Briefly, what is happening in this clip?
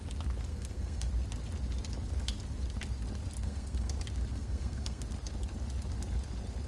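A steady low rumble with scattered crackles and pops over it.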